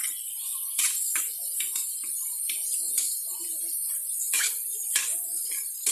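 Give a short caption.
Metal spatula scraping and clanking against a stainless steel wok as cut green beans and ground pork are stirred, with many sharp irregular clinks over a steady hiss of frying.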